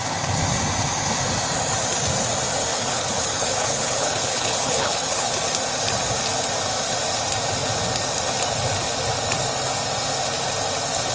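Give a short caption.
A homemade plastic pelletizing extruder running steadily, a constant mechanical drone with a hiss over it, as molten plastic is pushed out of its nozzle.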